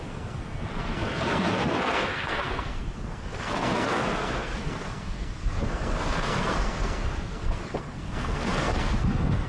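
Small waves lapping and washing up onto a sandy shore, one wash swelling in every two to three seconds, with some wind on the microphone. Near the end the sound cuts suddenly to a louder, steadier low rumble of wind on the microphone.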